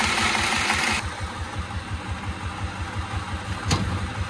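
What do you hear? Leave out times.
Single-cylinder diesel engine of a homemade three-wheeled farm truck idling with a steady chugging beat.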